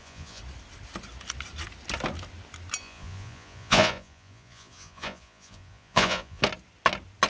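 Meat cleaver chopping through a raw chicken onto a wooden chopping block: a few light knocks, one loud chop about three and a half seconds in, then a quick run of about five heavy chops near the end.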